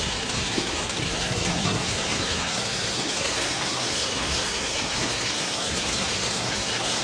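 Steady rush of running water from the Loch, a rocky woodland stream flowing through the channel under the arch.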